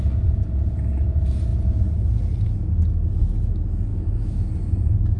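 Low, steady rumble of engine and road noise inside a moving car's cabin as it drives slowly on a wet town street.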